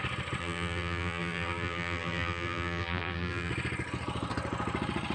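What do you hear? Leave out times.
Small single-cylinder petrol engine of a walk-behind power weeder running steadily at low speed.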